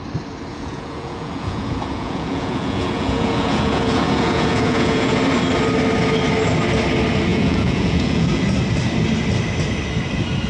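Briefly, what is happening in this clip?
A Deutsche Bahn ICE high-speed train running into the station past the platform, with loud rolling wheel noise.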